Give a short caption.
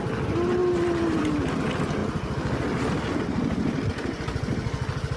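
Motorbike engine running at low speed with a steady rapid putter.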